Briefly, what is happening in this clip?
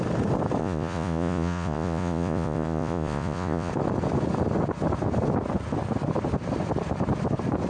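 Wind buffeting the microphone over the running engine of a motorcycle being ridden along a road.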